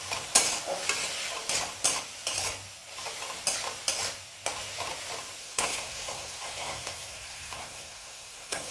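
A spatula scraping and stirring tomato-and-spice masala around a metal kadai in quick, irregular strokes, over a light sizzle of frying.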